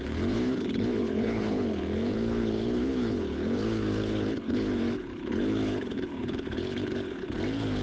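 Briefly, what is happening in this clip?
2019 KTM 300 XC's two-stroke single-cylinder engine revving up and down continuously as the throttle is worked.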